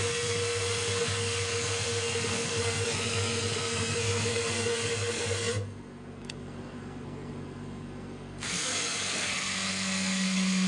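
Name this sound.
drill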